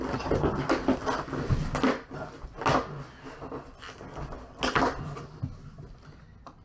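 A mailed package being opened by hand: irregular rustling, scraping and tearing, with three louder short bursts at about two, two and a half and four and a half seconds in.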